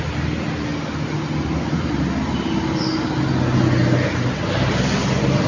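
Roadside traffic noise: engines of passing cars and motorcycles running, with a steady low engine drone that gets a little louder about four seconds in.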